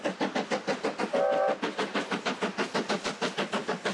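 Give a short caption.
Steam locomotives working hard up a gradient: rapid, steady exhaust chuffing.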